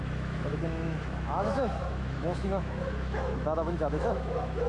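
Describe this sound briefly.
Motor scooter engine running steadily while riding, with a person's voice talking over it at intervals.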